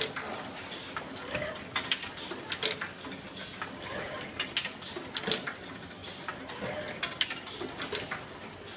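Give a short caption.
Automatic sugar cone baking machine running, its ring of cast-iron baking pans and mechanism giving off irregular clicks and metallic clanks over a steady high-pitched whine.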